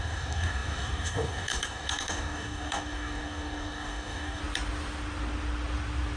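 A few sharp clicks: a quick cluster about one and a half seconds in, then single ones about a second and about three seconds later. Under them a faint steady hum sets in about two seconds in, over a low background rumble.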